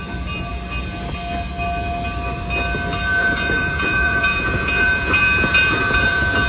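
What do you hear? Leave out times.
Narrow-gauge Baldwin K-36 2-8-2 steam locomotive No. 489 and its passenger coaches rolling slowly past, with a low rumble and steady high-pitched wheel squeal.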